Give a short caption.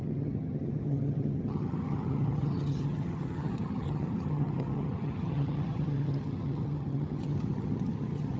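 Strong wind on the microphone and rough surf making a steady, loud rumble, with a few faint clicks from hands working bait.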